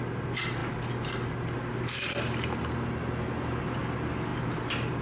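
Bar tools and a squeezed lemon being handled on a bar counter: a few light knocks and clinks, the loudest about two seconds in, over a steady low hum.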